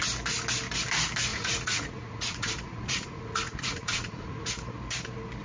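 Fine-mist pump bottle of Jaclyn X Robin All Set setting spray being pumped in many quick short puffs, about three a second, spaced further apart in the second half.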